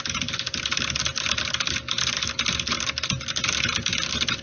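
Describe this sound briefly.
Fast touch-typing on a Das Keyboard mechanical keyboard with tactile Cherry MX Brown switches.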